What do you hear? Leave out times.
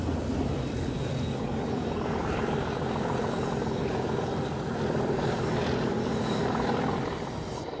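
Class 37 diesel locomotive's English Electric V12 engine running steadily under load at the head of the train, heard from an open carriage window together with wind and the wheels on the track.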